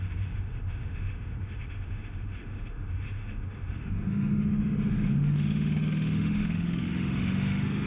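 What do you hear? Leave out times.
C6 Corvette's V8 running on the move, with wind and road rush on a hood-mounted camera.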